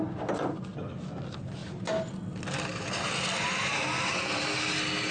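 A few light clicks of handling, then a sharp click about two seconds in as the wood lathe starts. Sandpaper then hisses against the spinning wooden blank, building up over a second or so and holding steady, with a thin high whine from the lathe's motor.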